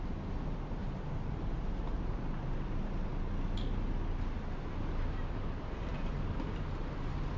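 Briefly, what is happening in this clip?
Steady city-street ambience: a low rumble of road traffic.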